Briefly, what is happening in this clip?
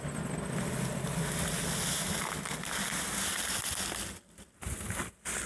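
Handling noises: plastic crinkling, rustling and scraping with small knocks, as fishing tackle is taken from a bag.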